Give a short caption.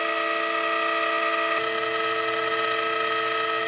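Plunge router routing a mortise in African mahogany: a steady high motor whine over the hiss of the bit cutting.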